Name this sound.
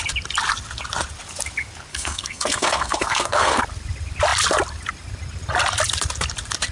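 water splashing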